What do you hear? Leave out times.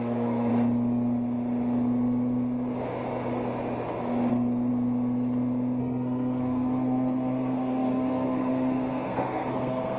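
Mazda Miata race car's four-cylinder engine pulling hard under acceleration, heard from inside the cabin. Its pitch climbs slowly.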